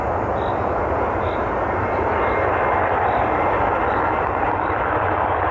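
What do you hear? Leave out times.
Jet engines of an S7 Airlines Airbus A320-family airliner on its landing roll-out.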